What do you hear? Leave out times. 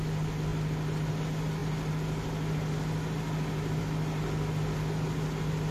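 Kubota MU5502 tractor's four-cylinder diesel engine running steadily under load while it drives a mud rotavator through a flooded paddy field, heard from the driver's seat. The engine note holds even throughout, with no revving.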